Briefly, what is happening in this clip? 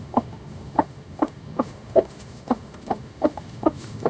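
A hen clucking steadily while she forages on scattered food.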